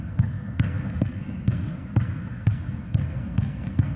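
A basketball dribbled steadily on a hardwood gym floor, bouncing about twice a second.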